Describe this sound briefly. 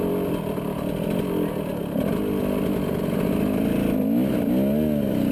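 KTM 125 SX two-stroke single-cylinder dirt bike engine being ridden hard, its pitch rising and falling over and over as the throttle is opened and shut.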